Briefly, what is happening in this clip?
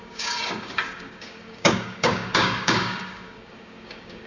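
Tools and parts being handled: scattered clicks, knocks and short scraping strokes.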